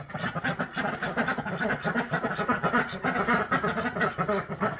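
Several domestic ducks quacking loudly and continuously in a fast, overlapping chatter of short quacks.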